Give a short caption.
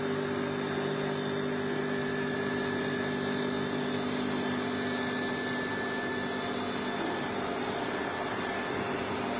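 A 1000 mm automatic knife grinding machine running steadily, with a constant motor hum over a rushing noise.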